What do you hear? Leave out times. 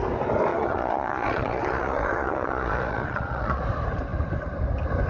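Skateboard wheels rolling over rough concrete in a skatepark bowl.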